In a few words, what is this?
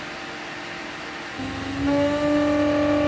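vacuum pump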